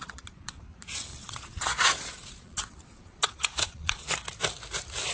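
Dry leaves and litter crackling and crunching under sandalled footsteps, in an irregular run of sharp crackles.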